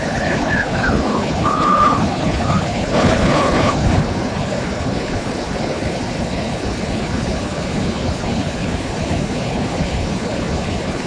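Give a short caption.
Langfoss waterfall's lower cascade rushing steadily over the rocks.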